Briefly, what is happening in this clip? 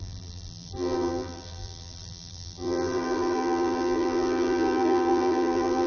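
Multi-chime air horn of an approaching CSX diesel locomotive, sounded for the grade crossing.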